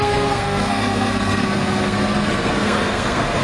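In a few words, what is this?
fire engine siren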